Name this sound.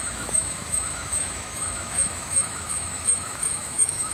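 crow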